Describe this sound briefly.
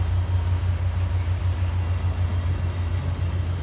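VIA Rail F40PH-3 diesel-electric locomotive, with its EMD two-stroke diesel, hauling a passenger train out of a station.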